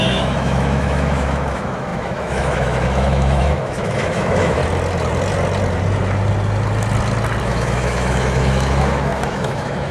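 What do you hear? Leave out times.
Road traffic: the engines of trucks and auto-rickshaws running, a steady low hum that swells and fades.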